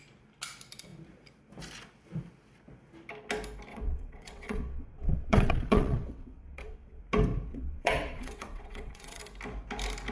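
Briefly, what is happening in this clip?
Ratchet wrench clicking as a fitting on a pressure washer's brass pump is worked loose to take off the unloader valve.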